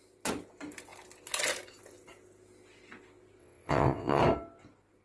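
Chopped potatoes slide off a ceramic plate into a pot of broth with a soft rush and a small knock. About four seconds in, the empty plate is put down on the worktop with two quick, loud clinks and a short ring.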